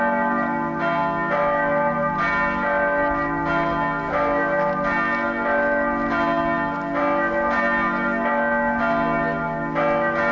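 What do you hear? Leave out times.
Two swinging church bells, the small bell (cast 1890 by Bergholtz, about 1200 kg) and the 18th-century middle bell (about 1955 kg), ringing together in a steady overlapping peal.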